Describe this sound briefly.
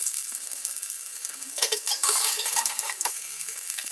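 Cabbage and lentil-paste pakoras sizzling and crackling as they deep-fry in hot oil in a steel kadai.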